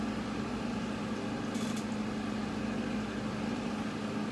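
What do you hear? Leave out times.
Steady low mechanical hum running unchanged.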